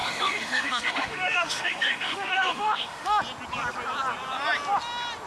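Several men's voices talking and calling out over one another around a football pitch, with a sharp knock near the end.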